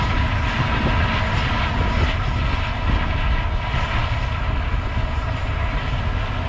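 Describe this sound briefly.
Steady engine drone with several held tones, over a heavy low rumble.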